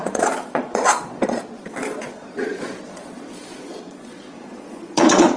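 Steel spoon scraping and clinking against a steel plate and pan as thick cooked rice-and-buttermilk batter is spooned out. The clinks come in a quick cluster at the start, then a few softer scrapes, and one louder scrape a little after four and a half seconds in.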